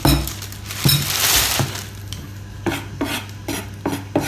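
Kitchenware knocking and clinking on a tabletop during food preparation: two sharp knocks with a brief ring about a second apart, then a run of lighter taps, about three a second, near the end.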